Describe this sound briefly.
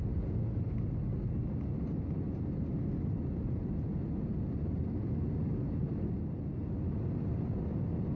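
Steady low rumble of airliner cabin noise, the jet engines and airflow heard from inside the cabin, running evenly throughout.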